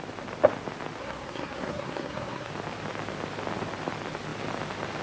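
Steady hiss of an old film soundtrack, with a single faint click a little under half a second in.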